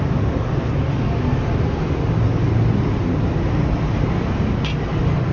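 Steady low rumbling outdoor background noise, with one short sharp click about four and a half seconds in.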